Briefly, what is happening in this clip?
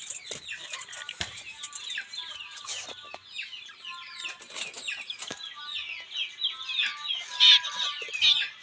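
Chatter of caged birds: budgerigars chirping and warbling.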